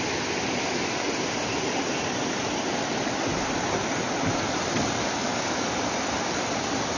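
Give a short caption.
Steady rushing of a shallow stream running over rocks and stones.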